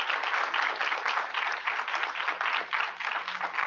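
A roomful of people applauding, many hands clapping together.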